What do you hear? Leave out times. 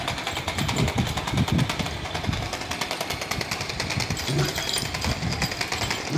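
Battery-powered light-up toy ball rattling with a fast, even clicking as it runs along the floor, with a few dull low thumps as a puppy noses at it.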